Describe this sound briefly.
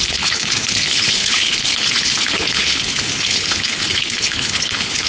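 Chunks of fish frying in hot oil in a pan: a steady sizzling hiss with scattered sharp pops and crackles.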